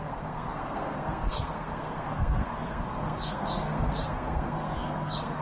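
Strong wind rumbling on the microphone, with a few dull gusty thumps. Over it a bird sings a string of short high chirps from about one and a half seconds in.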